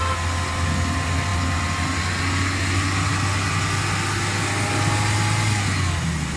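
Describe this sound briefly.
Honda City petrol engine idling steadily with the radiator cap off while the coolant bubbles in the filler neck, which the mechanic takes as the sign of a failing head gasket.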